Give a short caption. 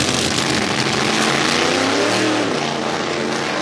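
Drag-racing funny car engine running very loud and rough, with sharp repeated blips as the throttle is worked.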